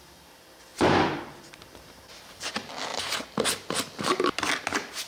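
A thunk as a plastic bottle is set down on a workbench, then a run of light clicks and taps as the black screw lid of a small plastic jar is handled, ending in another knock.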